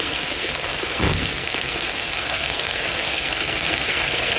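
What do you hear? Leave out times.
Egg-battered bread frying in hot oil in a pan.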